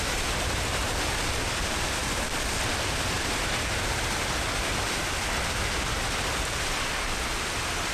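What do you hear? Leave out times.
Castle Geyser erupting: its column of boiling water and steam gushing from the sinter cone as a steady, loud rushing noise.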